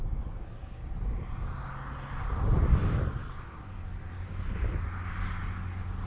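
Kia Picanto small city car's engine and tyres droning steadily as the car draws nearer, with wind gusting on the microphone, strongest about two and a half seconds in.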